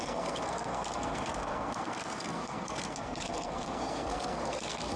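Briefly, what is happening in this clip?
Plastic bag crinkling in bursts of sharp crackles as a new outer tie rod end wrapped in it is handled, over a steady rushing background noise.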